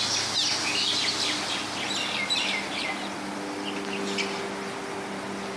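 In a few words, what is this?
bird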